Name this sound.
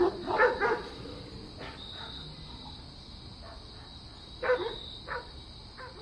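dog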